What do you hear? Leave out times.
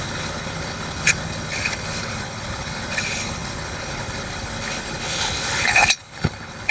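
Scattered metal clicks and knocks as the steel side supports of a Fisher home snowplow are fitted into their brackets, over a steady low hum of the Jeep Wrangler's engine idling.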